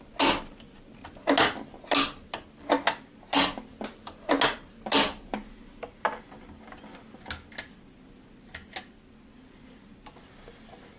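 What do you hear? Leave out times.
Sharp, irregular clicks and knocks from the controls of a Frister & Rossmann 202 electric sewing machine being handled and turned.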